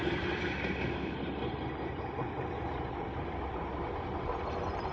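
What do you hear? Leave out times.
Motor rail inspection trolleys running along the track one after another, their engines and wheels on the rails making a continuous rumble.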